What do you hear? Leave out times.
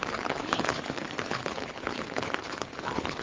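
Steady rain falling on a wet asphalt road and roadside grass, a dense patter of many small drop impacts at an even level.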